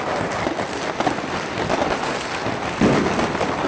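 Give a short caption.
Many consumer fireworks going off at once: rockets bursting in a dense, unbroken crackle.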